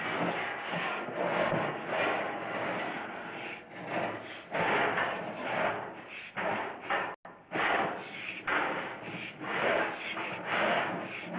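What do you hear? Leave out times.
Sewer inspection camera push cable being fed quickly into the drain line.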